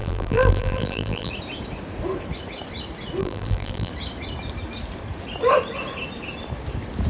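Small birds chirping in quick runs of short, high notes, with two louder, lower animal calls, one about half a second in and one near the end, and a low rumble underneath.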